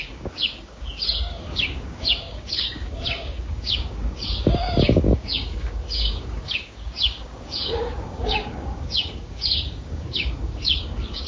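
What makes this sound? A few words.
bird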